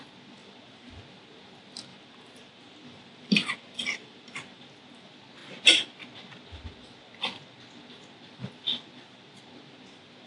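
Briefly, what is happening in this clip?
Metal fork clinking and scraping on a ceramic plate while cake is eaten from it: irregular sharp clicks that come in scattered clusters, with quiet gaps between.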